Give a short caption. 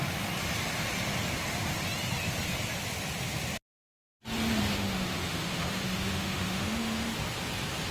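Water rushing steadily over a low, man-made check-dam cascade.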